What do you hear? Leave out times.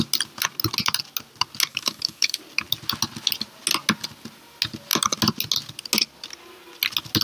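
Typing on a computer keyboard: irregular runs of quick keystroke clicks broken by short pauses.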